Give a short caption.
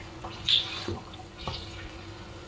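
A keema kachori frying in hot oil in a pan.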